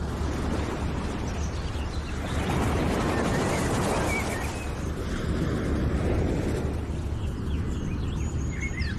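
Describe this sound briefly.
Background nature ambience.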